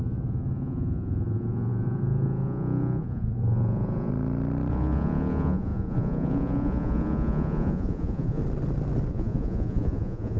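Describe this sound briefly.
Harley-Davidson Road King Special's Milwaukee-Eight V-twin pulling away from a stop and accelerating.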